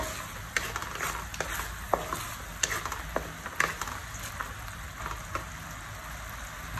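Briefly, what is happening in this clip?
Meat and sauce sizzling and bubbling in a metal wok, a steady frying hiss.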